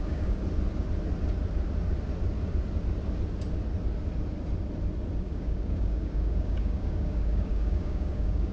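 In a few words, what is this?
ferry engine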